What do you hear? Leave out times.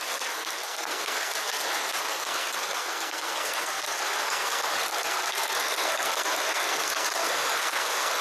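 Light rain falling on surfaces: a steady hiss with scattered drops ticking.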